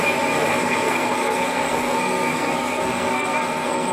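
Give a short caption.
Milling machine spindle turning a boring head that is boring out a large hole, running steadily with a constant high whine over a machine hum.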